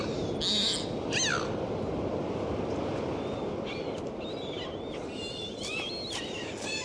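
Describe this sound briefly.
Dolphins calling underwater: many overlapping whistles gliding up and down, mixed with rapid click trains and buzzy pulsed bursts, over a steady underwater hiss.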